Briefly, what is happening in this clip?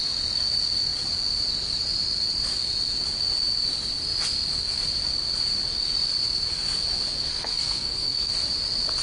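A steady, high-pitched chorus of crickets.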